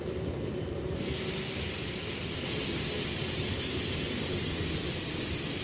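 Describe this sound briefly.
Freight cars shoved by a hi-rail truck rolling slowly past on the track: a steady rumble of steel wheels on rail with faint ringing tones, growing gradually louder.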